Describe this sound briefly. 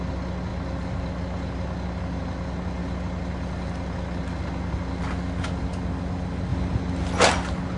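Mack MR garbage truck's diesel engine idling steadily at the curb.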